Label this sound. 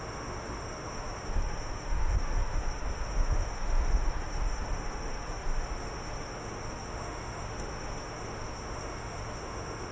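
cricket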